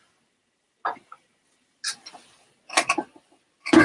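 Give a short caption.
Scattered light clicks and knocks of things being set on a table: a candle put down.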